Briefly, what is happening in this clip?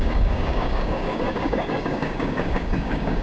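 Freight train of covered hopper cars rolling steadily past, a continuous rumble with steel wheels clicking over the rail joints.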